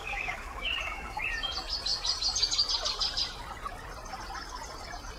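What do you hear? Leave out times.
Small songbirds singing: a few chirped phrases.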